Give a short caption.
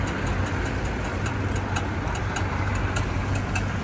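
Street traffic.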